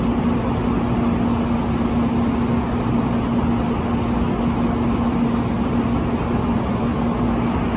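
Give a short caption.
Steady hum and rushing noise from a standing Shinkansen train's onboard equipment, a constant low drone that holds level throughout.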